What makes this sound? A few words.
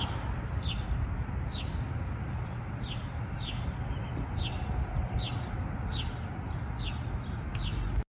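bird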